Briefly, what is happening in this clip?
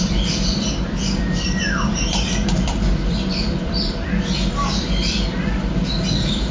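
Kittens mewing: a few short mews falling in pitch among scattered high squeaks, over a steady low hum.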